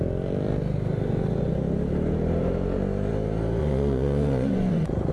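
Motorcycle engine pulling away under acceleration, its pitch rising steadily for about four and a half seconds, then dropping sharply near the end.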